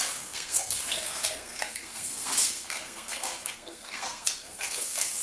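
A man chewing meat off a skewer: a run of faint, irregular wet mouth clicks and smacks.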